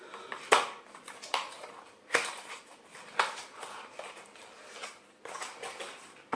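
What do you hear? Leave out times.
Narrow cardboard product box being handled and prised open by hand: irregular sharp taps and scuffs of card.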